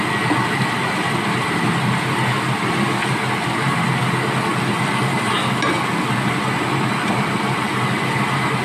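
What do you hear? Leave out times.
Rice noodles, carrots and meat sizzling in a frying pan while being stirred and tossed with a wooden spatula: a steady hiss with an occasional light knock of the spatula, over a low steady hum.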